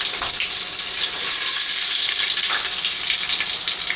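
Coated fish pieces frying in hot oil in a stainless pot: a steady sizzle that swells about two seconds in, with a few faint clicks of a metal utensil.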